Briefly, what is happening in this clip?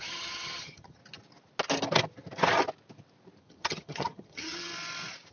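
Metal parts of a three-phase electricity meter clinking and knocking as it is taken apart by hand.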